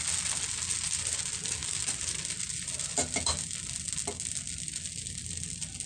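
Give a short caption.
Dosa batter sizzling on a hot griddle tawa just after being poured and spread.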